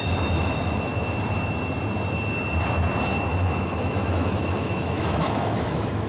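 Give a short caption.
Double-stack intermodal freight train rolling past: steady rumble and clatter of the steel wheels on the rails.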